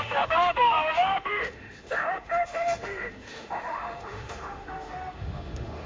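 A loud voice close by, talking and laughing, for the first second and a half, then quieter scattered voices of people in a busy street market.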